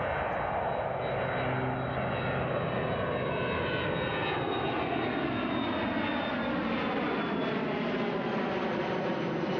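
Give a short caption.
Boeing 737-300's CFM56-3 turbofan engines at climb-out thrust as the jet passes overhead: a steady, loud jet roar with a high fan whine. The roar takes on a shifting, phasing sweep as the plane goes by.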